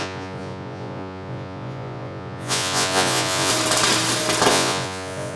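MIG welder arc crackling for about two seconds, starting about two and a half seconds in, as a bead is run on a steel exhaust joint at a Flowmaster muffler, over a steady low electrical hum.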